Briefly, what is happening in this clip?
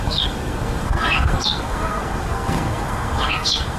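Small songbirds chirping.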